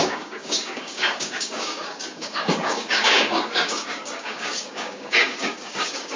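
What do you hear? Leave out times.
Several dogs panting as they play, with many short clicks and scuffs of paws and claws on a tiled floor.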